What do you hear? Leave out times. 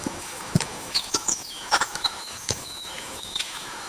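Footsteps crunching on dry fallen leaves and twigs, in a quick run of steps early on that thins out to scattered crunches.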